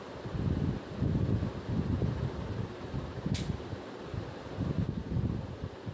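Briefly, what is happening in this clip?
Uneven, gusty low rumble of moving air buffeting the microphone.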